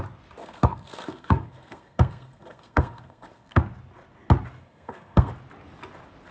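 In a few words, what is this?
basketball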